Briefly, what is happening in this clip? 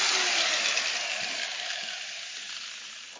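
Handheld angle grinder grinding rust off a camper van's metal body panel at the wheel arch.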